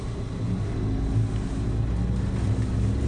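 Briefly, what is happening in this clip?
Car engine and road noise heard from inside the cabin while driving.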